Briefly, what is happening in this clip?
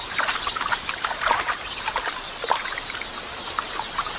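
Repeated irregular water splashes as helmeted terrapins seize drinking red-billed quelea, over the steady high-pitched chatter of the quelea flock.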